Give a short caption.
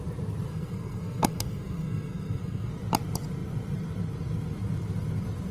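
Thick pineapple chilli sambal sizzling in a wok while a spatula stirs and scrapes through it, over a steady low rumble.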